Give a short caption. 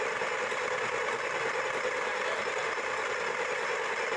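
A bare turbocharged diesel engine with open, unsilenced exhaust, running steadily and loudly at an even speed just after firing up.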